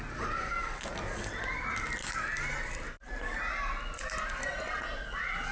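Close-miked eating sounds: a spoon and mouthfuls of soft, creamy chocolate cake, with wet mouth clicks and smacks. Distant voices in the background.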